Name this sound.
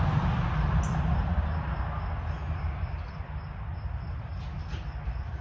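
wire handling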